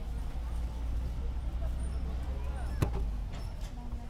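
Open-sided tour bus running with a steady low engine rumble as it drives along, heard from a passenger seat. A single sharp knock comes about three seconds in.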